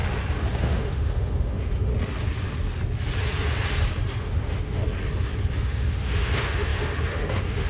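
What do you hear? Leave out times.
Sponge squeezed and kneaded by gloved hands in a basin of thick detergent suds.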